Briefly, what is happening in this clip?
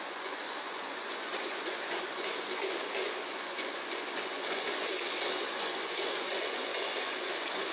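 443 series electric inspection test train rolling slowly over points and rail joints, its wheels clattering in irregular clacks.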